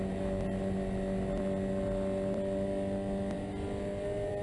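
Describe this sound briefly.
Spec Miata race car's four-cylinder engine running hard at high, nearly steady revs, picked up by an onboard camera along with wind and road noise.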